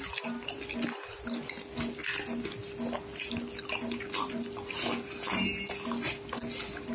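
Close-up chewing of a mouthful of hand-mixed rice and curry, with scattered mouth clicks and soft sounds of fingers mixing rice on a plate.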